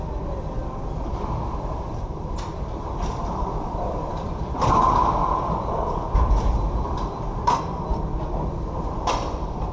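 A few sharp, echoing smacks of a racquetball on the court, the loudest about two-thirds of the way in, over the steady low hum of the enclosed court.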